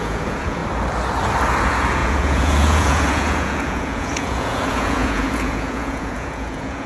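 Street traffic: cars driving past, their noise swelling to a peak about two and a half seconds in and again more weakly a couple of seconds later, then easing off.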